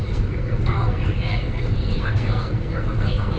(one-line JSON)
{"title": "Huangpu District, Shanghai - Line 10 (Shanghai Metro)", "date": "2013-12-02 13:04:00", "description": "from East Nanjin Road Station to Laoximen Station, Binaural recordings, Zoom H6+ Soundman OKM II", "latitude": "31.23", "longitude": "121.48", "altitude": "11", "timezone": "Asia/Shanghai"}